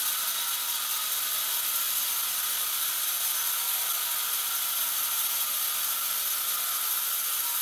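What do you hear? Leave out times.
Large band saw mill running, its blade cutting lengthwise through a log with a steady high hiss and mechanical clatter.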